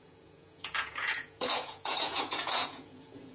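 A flat wooden spatula stirring and tossing chunks of cut vegetables in a non-stick kadai: a clink about half a second in, then a run of scraping and clattering against the pan that dies down near the end.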